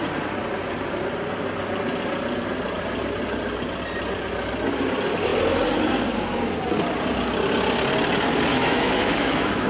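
Street traffic on a town high street: a motor vehicle running along the road, growing louder from about halfway through.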